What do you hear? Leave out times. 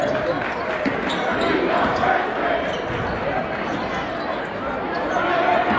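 Crowd noise in a school gymnasium during a basketball game: many voices shouting and chattering, with a basketball bouncing on the court.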